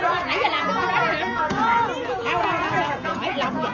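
Several children chattering at once, their voices overlapping so no single speaker stands out.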